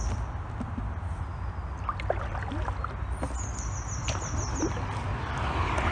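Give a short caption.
Canoe paddle strokes in calm river water.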